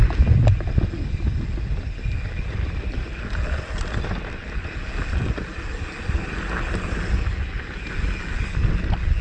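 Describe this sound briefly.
Wind buffeting the microphone as a mountain bike rolls fast down a dry, rocky dirt trail, with frequent knocks and rattles from the bike over the rough ground.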